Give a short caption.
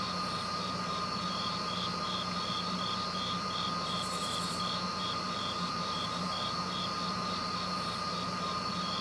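Crickets and other insects singing in a steady chorus.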